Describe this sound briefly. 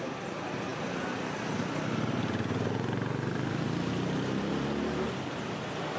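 Street traffic, with a motor vehicle's engine passing close by.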